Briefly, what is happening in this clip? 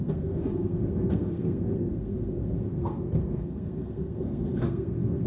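London Underground District line S7 Stock train running, heard from inside the carriage: a steady low rumble of wheels on rails.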